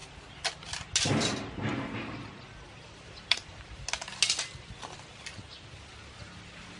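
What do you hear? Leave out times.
Scallop shells clicking and clattering against each other and the metal bowl as they are handled, in scattered sharp clicks.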